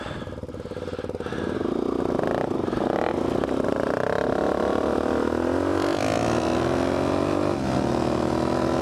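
Suzuki DR-Z400S single-cylinder four-stroke dirt bike engine pulling away in sand and accelerating. The revs climb and get louder about one and a half seconds in, with several brief dips as it shifts up through the gears.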